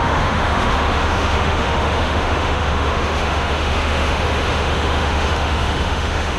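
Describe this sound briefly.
Garbage truck's diesel engine idling, with traffic passing close by on a wet road.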